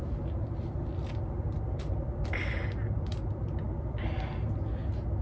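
A woman's short, effortful gasps, two of them, about two and four seconds in, as she strains to twist a stuck jar lid through a cloth towel. A steady low hum runs underneath.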